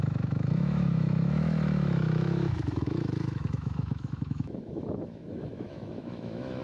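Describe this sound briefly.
Motocross bike engine revving hard under acceleration, its pitch rising and falling with throttle and gear changes.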